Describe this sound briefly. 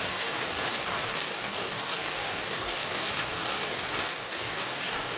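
Heavy rain pouring down steadily in a thunderstorm.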